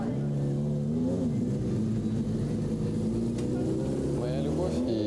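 Motorcycle engine running, revving up and back down about a second in, then holding a steady note.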